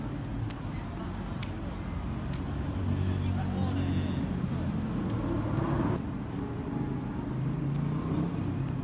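City street ambience: the steady hum of passing and idling road traffic with passers-by talking, changing abruptly about five and a half seconds in.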